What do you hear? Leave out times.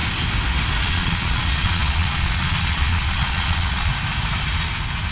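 Wheel-and-rail noise of a freight train's covered hopper cars rolling past.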